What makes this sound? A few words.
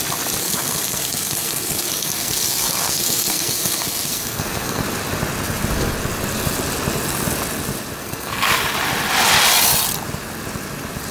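frying pan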